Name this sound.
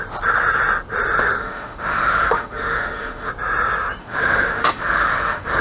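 breathing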